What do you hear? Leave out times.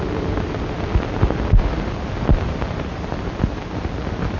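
Steady hiss of an old film soundtrack with a faint low hum, broken by a few sharp pops and clicks.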